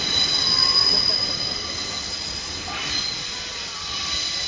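Class 144 Pacer, a four-wheeled diesel railbus, running past on the rails, its wheels squealing in several steady high tones over the rumble of the train.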